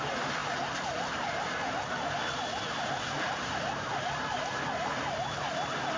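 Emergency vehicle siren in a fast yelp, its pitch sweeping down and up several times a second, over a steady dense background noise. The sweeps start about half a second in.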